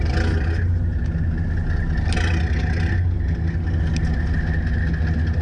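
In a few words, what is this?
boat engine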